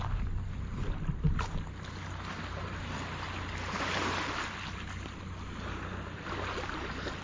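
Motorboat engine running with a steady low drone under the rush of water and wind, the rushing swelling about halfway through.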